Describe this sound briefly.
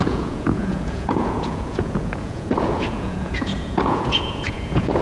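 Tennis rally.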